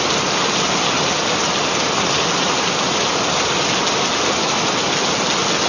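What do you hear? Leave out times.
Steady, even hiss of falling water, with little low rumble.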